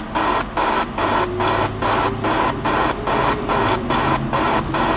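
A rhythmic hiss that pulses evenly, about three times a second.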